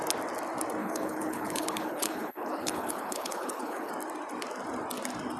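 House finches feeding at close range on a seed tray: irregular sharp clicks of beaks pecking and cracking seed on the tray, over a steady background rush.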